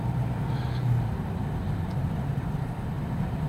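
Steady engine and tyre noise heard from inside a car's cabin while driving at road speed on pavement, a continuous low hum.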